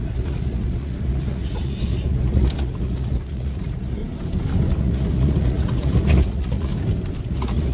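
Mitsubishi Triton pickup driven on a dirt course, heard from inside the cabin: a loud, steady low rumble of engine and tyres on rough ground, with a few sharp knocks from bumps.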